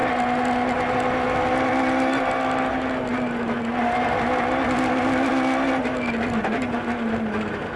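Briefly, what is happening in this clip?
Peugeot 106 F2/13 rally car's four-cylinder engine heard from inside the cabin at speed on a rally stage.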